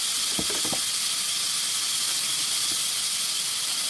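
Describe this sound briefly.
Sawmill machinery running steadily with a high hiss and whine, and scattered short knocks.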